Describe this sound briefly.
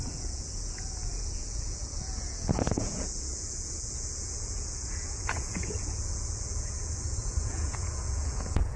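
Steady high-pitched drone of insects such as crickets.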